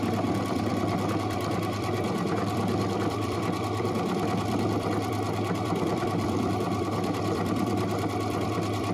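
Husqvarna Viking Epic 95Q computerized sewing machine running steadily, its needle stitching rapidly as it sews out a programmed lettering sequence.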